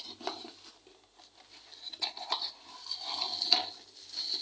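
Plastic bubble wrap crinkling and rustling as it is handled, faint, with a few light clicks; it starts about two seconds in.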